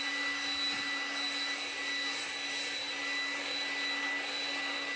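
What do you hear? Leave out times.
Electric dryer blowing: the motor spins up with a rising whine, runs steadily with a hum and rushing air.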